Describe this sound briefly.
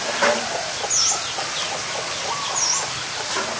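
Birds calling: rapid runs of short high chirps, scattered sharp high notes and some lower calls, over a faint steady high-pitched buzz.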